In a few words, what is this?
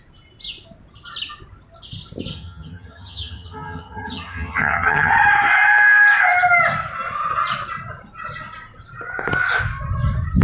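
rooster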